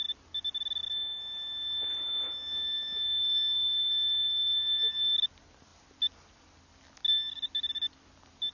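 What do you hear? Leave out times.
Handheld metal-detecting pinpointer giving a high-pitched beep in on-and-off stretches of uneven length as it is worked through a clod of soil.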